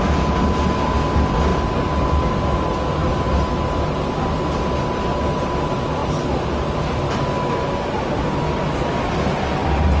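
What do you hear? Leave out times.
Tram running on its rails, heard from on board: a heavy low rumble with a steady high whine.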